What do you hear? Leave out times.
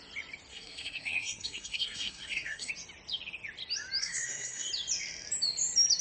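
Songbirds singing: a mix of chirps and warbled phrases.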